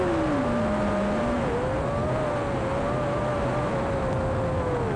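FPV quadcopter motors whining over a steady rush of wind and prop noise, their pitch sliding up and down with throttle. One tone falls away in the first second and a half, while another holds near steady with brief dips, one shortly before the halfway point and one near the end.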